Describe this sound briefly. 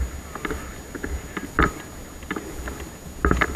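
Footsteps crunching and shuffling through dry fallen leaves and bracken on a woodland path, with irregular thuds and crackles and a few sharp snaps.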